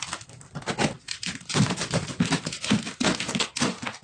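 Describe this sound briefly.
Packing tape and cardboard being torn and pulled off a parcel by hand: a quick, irregular run of crackles and rips.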